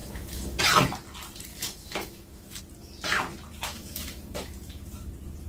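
A metal spatula stirring a wok of vegetables and tofu in coconut-milk broth: faint sloshing and scraping strokes, several in a row, the loudest about half a second in.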